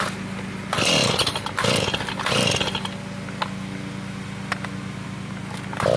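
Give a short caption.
Stihl Farm Boss two-stroke chainsaw being pull-started: repeated yanks on the starter cord, the engine firing briefly and dying a few times.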